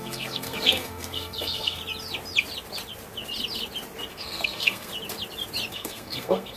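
A flock of three-week-old Rhode Island Red chicks peeping constantly: many rapid, high, downward-sliding peeps overlapping one another, with a few light clicks near the start.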